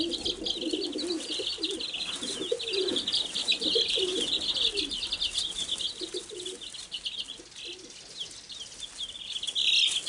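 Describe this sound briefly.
A brood of Wyandotte bantam chicks peeping continuously, many short high chirps overlapping.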